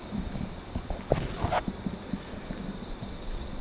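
Wind rumbling on the microphone of a handheld camera, with scattered small clicks and knocks.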